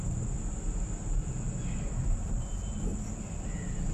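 Insects shrilling in one steady, unbroken high drone, over the low rumble of the car the sound is heard from.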